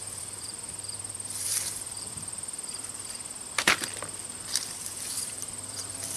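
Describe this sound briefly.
Insects trilling steadily in a high, even chorus, with a few sharp clicks and knocks from hand-digging close by.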